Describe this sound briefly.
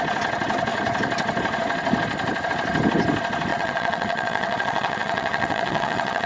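Landmaster LM650 UTV's 653 cc engine idling while parked.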